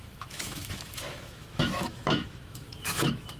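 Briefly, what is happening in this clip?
Cleaver chopping lemongrass stalks on a round wooden chopping board.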